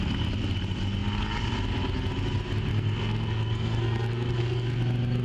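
Production saloon race car engines running at steady low speed around a dirt speedway track, one car's engine note growing louder as it comes by close near the end.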